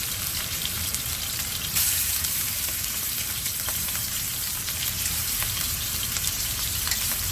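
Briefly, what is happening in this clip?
Marinated chicken pieces sizzling in hot oil in a nonstick wok as they pan-fry.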